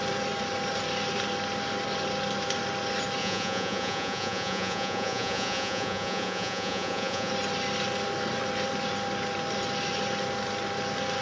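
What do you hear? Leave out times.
Cine film projector running: a steady motor whirr with a constant high hum, unchanging throughout.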